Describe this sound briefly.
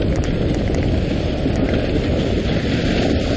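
Dog sled running over a snowy trail behind its team: a steady hiss of the runners on snow, with scattered faint clicks.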